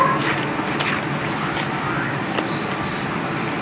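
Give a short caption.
Blue butter slime kneaded and squashed by hands, with irregular soft sticky clicks and crackles as it is pressed and pulled.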